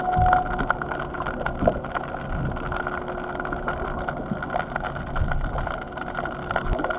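Underwater sound picked up by a GoPro in its waterproof housing: muffled low rumbles and knocks, the loudest near the end, over a steady faint hum.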